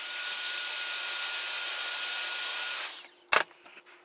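Electric heat gun blowing steadily while shrinking heat-shrink tubing over a chewed wire, a steady hiss with a faint whine. It is switched off about three seconds in and winds down quickly, followed by a single click.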